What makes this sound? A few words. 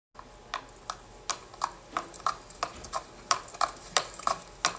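horse hooves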